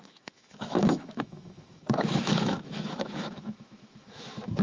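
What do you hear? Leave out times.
Irregular knocks and bursts of rustling noise.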